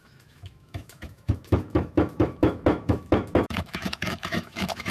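Wooden pestle pounding a wet chili, garlic and salt paste in a clay mortar: steady strikes about four a second, starting about a second in, then lighter and quicker strokes near the end.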